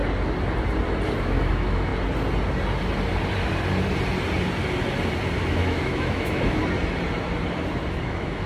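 Steady low rumble of outdoor city background noise, like distant traffic, with no distinct events.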